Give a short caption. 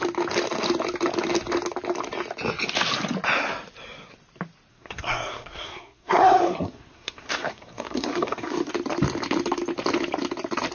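A person chugging water from a half-gallon plastic bottle: continuous rapid gulping as the water flows from the bottle.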